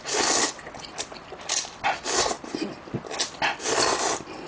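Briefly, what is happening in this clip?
A person slurping instant ramen noodles.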